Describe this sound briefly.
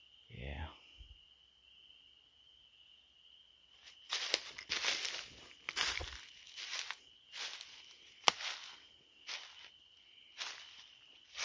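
Footsteps pushing through forest undergrowth, brush and leaf litter crunching and swishing with each stride at a walking pace.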